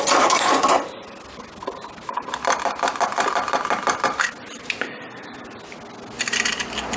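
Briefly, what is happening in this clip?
Small metal tools and parts being handled on a workbench during soldering.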